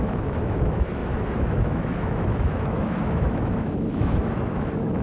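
Wind buffeting the microphone on a Yamaha YZF-R6 sportbike under way, with the bike's inline-four engine running steadily beneath it.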